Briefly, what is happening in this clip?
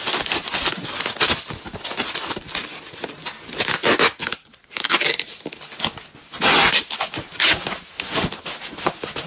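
Clear plastic bags and bubble wrap crinkling and rustling as a cardboard box is packed by hand.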